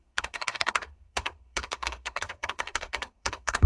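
Keyboard typing sound: a quick, uneven run of key clicks with a few brief pauses, as text is typed into a search bar.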